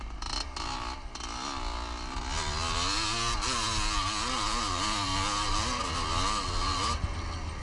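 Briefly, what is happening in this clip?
1981 Yamaha YZ250's single-cylinder two-stroke engine revving hard under way, its pitch rising and falling with the gears and throttle, and easing off briefly a few times. A steady low wind rumble runs underneath.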